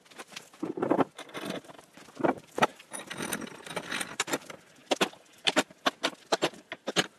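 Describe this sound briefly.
Pipe clamps and wooden cauls being set and tightened on an oak tabletop glue-up: irregular clanks, clicks and knocks of metal clamp parts against pipe and wood, with short scraping slides of clamp jaws now and then.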